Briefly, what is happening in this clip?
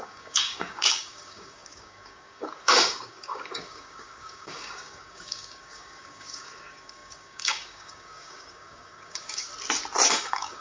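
Close-up eating sounds: irregular wet smacks, clicks and chewing as okra stew and a piece of stewed meat are eaten with the fingers, over a faint steady hum.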